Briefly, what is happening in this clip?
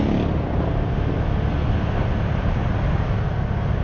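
Steady engine and road noise of a moving motor vehicle.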